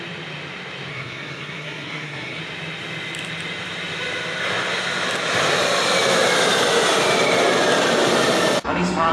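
Alstom Citadis Spirit light-rail train approaching and pulling into the platform, its rolling noise growing steadily louder over about eight seconds, with a high whine that falls in pitch as it slows. The sound cuts off abruptly near the end, and a voice follows.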